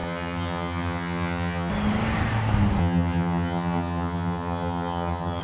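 A car driving past on the street, its engine hum and tyre noise swelling to a peak about halfway through and then fading away.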